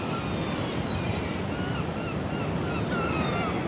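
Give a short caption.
Sea waves washing on the shore, with wind.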